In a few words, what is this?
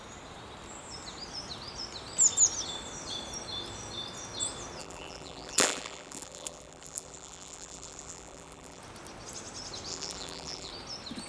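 air rifle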